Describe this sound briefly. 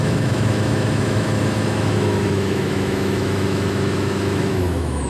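An 80 kVA diesel generator set in a silent canopy starts up on power from jumper cables run from a car's battery.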